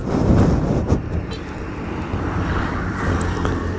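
Road traffic: a vehicle's engine with a low steady hum, heard in the open air.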